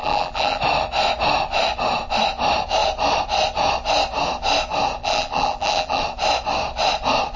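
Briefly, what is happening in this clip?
A woman breathing rapidly in and out through a rounded mouth in a quick, even rhythm, each inhale matched by an exhale of the same length: the Kundalini-style self-care breath.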